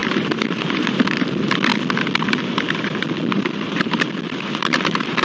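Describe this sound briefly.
Heavy downpour: steady rain falling hard on the ground and nearby surfaces, with a dense patter of close drop hits.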